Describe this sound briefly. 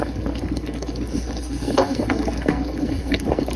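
A pot of chicken afritada bubbling on the stove: its thick tomato sauce pops irregularly, with a few louder pops.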